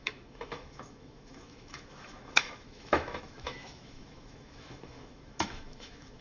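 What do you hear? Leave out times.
Scattered light clicks and taps of trading-card boxes and cards being handled on a table.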